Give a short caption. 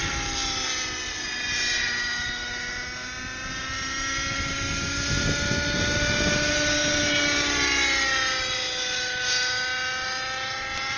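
X-Cell 90 RC helicopter's two-stroke glow engine and rotors whining in flight.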